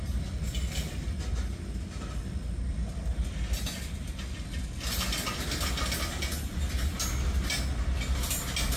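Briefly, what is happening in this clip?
Freight train's covered hopper cars rolling past: a steady low rumble of steel wheels on rail.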